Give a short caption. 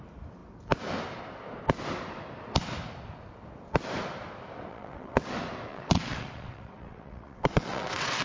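Iron Man Fireworks 'Double Barrel' 500-gram cake firing its last shots: about ten sharp reports as shells launch and break.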